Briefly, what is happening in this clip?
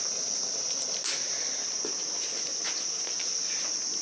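Crickets chirping in a steady, high-pitched evening chorus.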